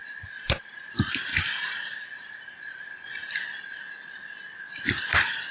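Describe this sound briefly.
Scattered clicks of computer keyboard keys and a mouse.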